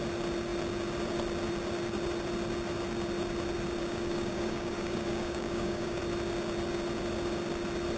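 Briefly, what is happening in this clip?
Steady rushing noise of a large whitewater rapid heard close up.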